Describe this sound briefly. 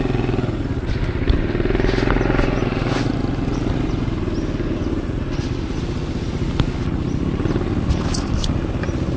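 Aveta Ranger Max Explorer motorcycle engine running as it is ridden off-road.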